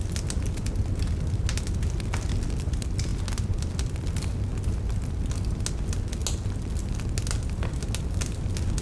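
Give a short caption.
Wood fire crackling.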